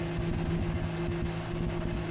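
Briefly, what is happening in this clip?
Kubota tractor engine running at a steady speed, heard from inside the cab.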